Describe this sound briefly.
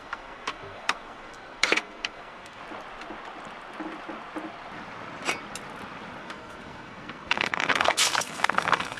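Scattered clicks and clinks of handling.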